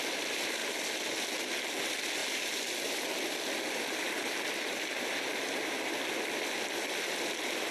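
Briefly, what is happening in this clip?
Thermal spring geyser sending up a continuous spout of boiling water: a steady, unbroken noise of gushing water.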